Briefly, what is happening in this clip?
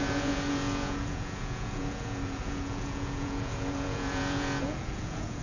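Onboard sound of a Spec Boxster race car's flat-six engine at racing speed: the pitch climbs steadily under acceleration and drops sharply at several shifts and braking points.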